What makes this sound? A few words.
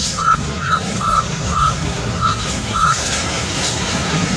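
animal call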